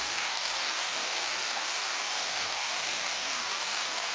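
Steady rush of flowing creek water: an even, unbroken hiss with little low rumble.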